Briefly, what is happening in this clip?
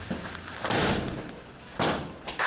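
A few separate sharp thumps.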